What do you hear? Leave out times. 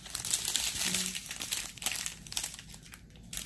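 Crinkling and crackling of a strip of small clear plastic bags of diamond painting drills being handled and turned in the hand.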